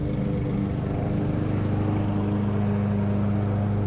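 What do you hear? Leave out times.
Walk-behind gas lawn mower engine running steadily.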